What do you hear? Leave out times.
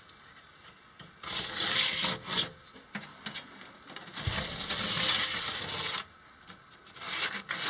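A hand tool scraping and cutting through a gritty panel along a straightedge, in irregular rasping strokes.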